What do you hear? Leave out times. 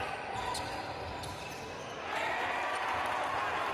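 Basketball bouncing on a hardwood court during play, with players and spectators shouting.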